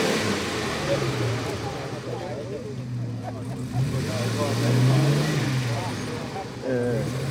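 Mercedes-Benz G-Class engine working under load as the vehicle crawls through deep sand, its revs easing off early on, then rising and falling again about midway. People talk in the background.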